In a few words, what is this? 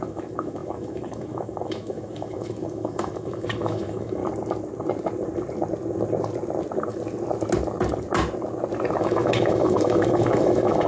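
boiling pot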